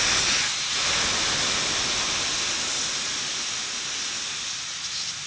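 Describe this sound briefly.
Compressed air hissing out of a Harbor Freight paint pressure pot through its pop-off valve, held open to vent the pot before the lid is unclamped after a resin cast. The hiss is steady and slowly weakens as the pressure drops.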